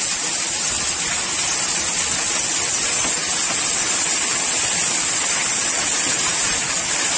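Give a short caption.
Heavy rain and hail pelting down in a sudden violent thunderstorm with strong wind: a loud, steady hiss of falling water.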